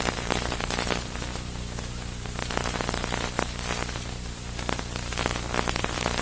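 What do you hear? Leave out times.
Steady electrical hum with a dense crackle of static, with no commentary or crowd: the program sound has dropped out of the recording.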